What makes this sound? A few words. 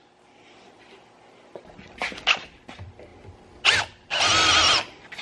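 drill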